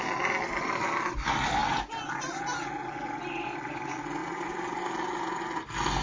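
A Rottweiler growling steadily as its nails are clipped, with a brief break about two seconds in and again near the end.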